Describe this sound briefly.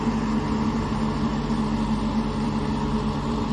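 Cummins diesel engine of a 2014 SkyJack ZB2044 telehandler idling steadily, a constant low hum that holds one pitch.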